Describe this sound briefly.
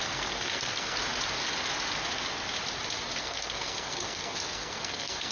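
Steady rain falling on a pine tree: an even hiss made of many fine drop ticks, with no change in strength.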